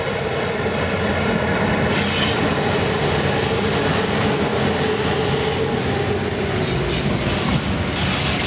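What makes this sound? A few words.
freight train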